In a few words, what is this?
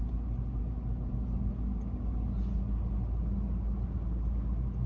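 truck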